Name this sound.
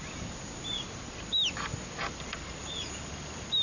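birds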